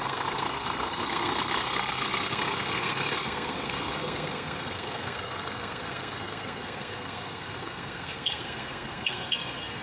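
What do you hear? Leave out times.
Diesel city buses pulling out and passing one after another, engines running.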